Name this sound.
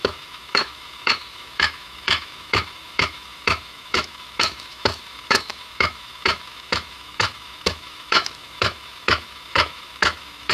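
axe chopping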